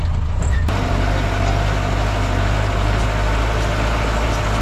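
4x4 jeep engine running steadily while the jeep drives over a rocky mountain track. About a second in, the sound changes suddenly and a steady rushing noise joins the engine hum.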